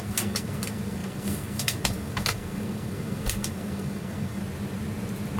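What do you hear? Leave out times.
Steady low hum of a running cold-room refrigeration unit, with scattered light clicks and knocks from handling at the unit during leak checking.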